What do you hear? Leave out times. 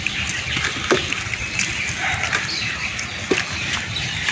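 A few sharp knocks and slaps of small fish being picked up off the ground and dropped into a plastic bucket.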